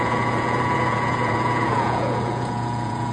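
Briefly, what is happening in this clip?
Bulgarian engine lathe running with a steady gear whine.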